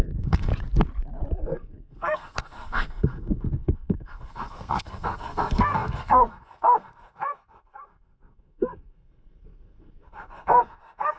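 West Siberian laika barking, heard close up through its collar camera: first rustling and thumping as it runs through brush with a few barks, then a quieter spell, then steady repeated barking about two barks a second near the end, as it bays up a tree at a treed bear.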